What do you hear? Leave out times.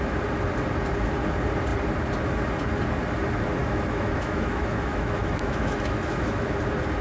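Hot air rework station blowing a steady stream of hot air at low airspeed, reflowing the solder under a USB-C power IC on a laptop motherboard. A few faint ticks come through the airflow.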